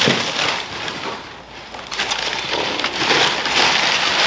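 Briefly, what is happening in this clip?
Crumpled brown kraft packing paper rustling and crackling as it is pulled out of a cardboard box.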